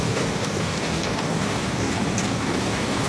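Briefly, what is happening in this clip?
Belt-driven threshing machine running: a steady mechanical rumble and rattle of its belts, pulleys and shakers, with straw rushing through the blower.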